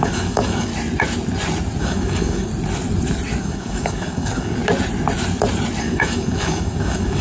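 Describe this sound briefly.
Fresh green tea leaves being roasted in a hot stone pot, stirred and tossed with a wooden spatula: irregular sharp clicks of the spatula against the stone over a low steady hiss.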